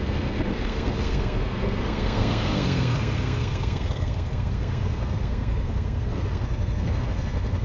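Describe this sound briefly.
Motorcycle engine running at road speed under heavy wind noise on the microphone.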